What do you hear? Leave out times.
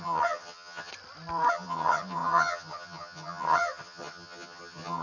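Canada goose honks, loud and repeated in short runs.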